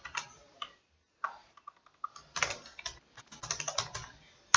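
Typing on a computer keyboard: quick runs of keystrokes with a brief lull about a second in and a louder keystroke near the end.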